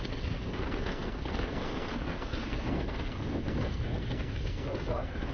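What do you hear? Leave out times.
Wind buffeting the microphone of a mountain bike descending dirt singletrack at speed, with steady tyre noise and frequent knocks and rattles from the bike over roots and rocks.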